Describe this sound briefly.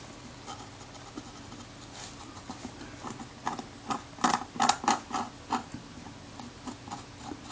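Scalpel blade scraping against the metal back of a Kodak Retina IIa camera, working under its glued leather covering. It comes in runs of quick, short strokes.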